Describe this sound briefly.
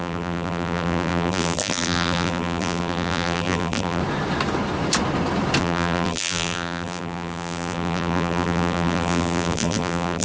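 Scania plow truck's diesel engine running steadily under the load of plowing snow, heard from inside the cab. A few sharp knocks and clatters cut in.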